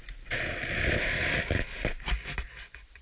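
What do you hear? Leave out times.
Fireworks going off: scattered sharp bangs and pops, with two stretches of hissing noise.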